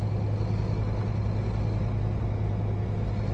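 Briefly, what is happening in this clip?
Scania N230UD double-decker bus engine running under way, heard from inside the lower saloon as a steady low drone.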